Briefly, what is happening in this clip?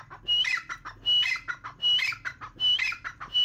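Grey francolin calling.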